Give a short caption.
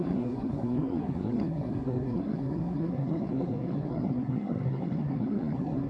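Steady cabin roar of a Boeing 767-400ER airliner in flight, heard from a window seat: engine and airflow noise, low and unchanging.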